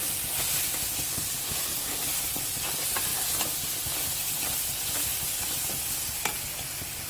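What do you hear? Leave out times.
Chopped onions, tomatoes and capsicum sizzling in a non-stick frying pan while a spatula stirs them, with scattered light scrapes and taps of the spatula on the pan.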